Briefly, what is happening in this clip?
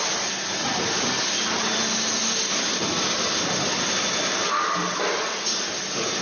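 Injection moulding machine with a side-entry take-out robot running in production, making a steady machine noise.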